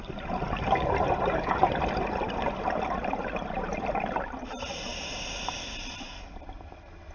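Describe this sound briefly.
Scuba diver breathing through a regulator underwater.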